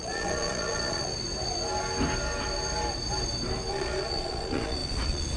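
Toy steam locomotive running on plastic track: a steady high-pitched whine throughout, with a group of long tones sounding three times over it and a few clicks near the end.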